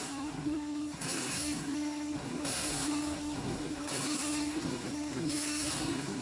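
Steady hum from the hydrostatic pressure-test rig, with a hiss that grows stronger and weaker every second and a half or so.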